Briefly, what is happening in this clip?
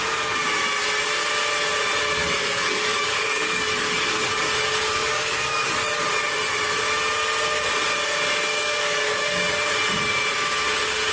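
Electric drill with a paddle mixer stirring cement-based tile adhesive in a metal tub.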